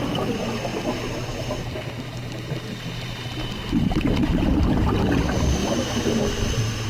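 Scuba diver's exhaled bubbles gurgling out of the regulator in surges, one at the start and a longer one from about halfway on, with a quieter pause between them while the diver breathes in.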